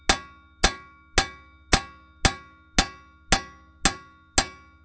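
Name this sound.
hammer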